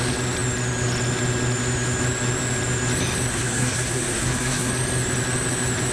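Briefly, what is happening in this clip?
Multiplex Moviestar RC plane's electric motor and propeller running steadily, heard through the onboard camera, with a held drone and a wavering high whine over airflow noise.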